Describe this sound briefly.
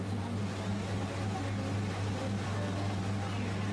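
Boat engine running with a steady low drone under a constant rush of wind and water as the boat moves along.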